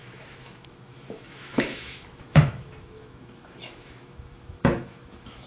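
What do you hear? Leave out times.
Plastic paint squeeze bottles knocking on a table as they are picked up and set down.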